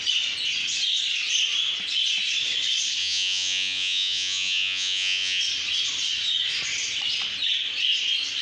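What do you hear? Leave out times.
Budgerigars chirping and chattering in a dense, continuous twitter, with a faint steady hum underneath.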